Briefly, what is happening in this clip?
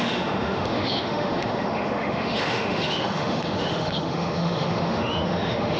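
Many birds chirping and calling.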